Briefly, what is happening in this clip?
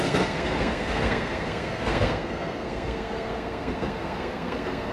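Train rumble and wheel clatter as E131 series cars, hauled by an EF64 electric locomotive, roll past on the rails.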